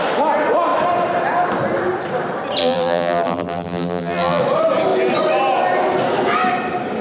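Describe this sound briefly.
Basketball bouncing on a hardwood gym floor during play, amid spectators' talk and shouts that echo around a large hall.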